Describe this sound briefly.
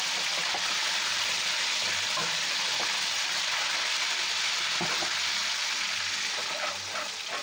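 Hot oil with ginger-garlic and green chilli paste sizzling loudly in a metal wok.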